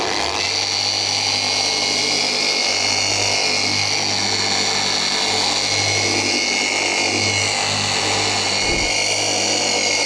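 A 15 mm-orbit dual-action polisher switches on just after the start and runs steadily, its foam polishing pad with cutting compound working against a car door's paint. Its pitch shifts slightly now and then.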